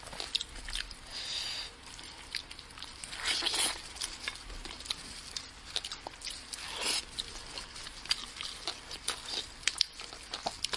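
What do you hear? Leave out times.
Close-miked chewing and biting of braised head meat, wet mouth sounds and crunches coming in irregular bursts, with hands pulling meat off the bone.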